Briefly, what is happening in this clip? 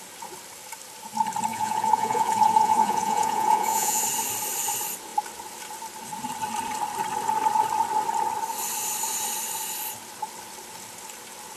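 Scuba diver's regulator breathing, heard underwater.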